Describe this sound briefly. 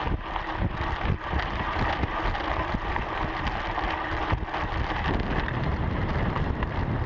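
Wind buffeting the microphone of a camera on a mountain bike riding over a gravel and dirt trail, with the tyres rolling on the gravel and the bike rattling over bumps.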